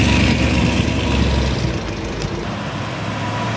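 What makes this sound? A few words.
car exhaust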